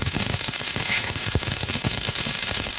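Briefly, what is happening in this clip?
Flaxseeds crackling and popping as they dry-roast in a hot kadhai: a steady patter of small pops, the sign that the seeds are roasted and bursting.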